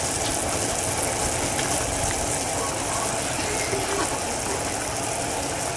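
Butter and brown sugar boiling hard in a saucepan as a toffee, a steady bubbling sizzle with faint small pops.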